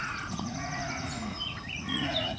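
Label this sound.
sheep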